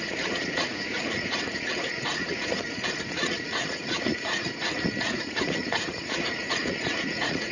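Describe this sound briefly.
Steady running noise of a small vehicle being ridden along a road, with fast, regular ticking and a faint steady whine.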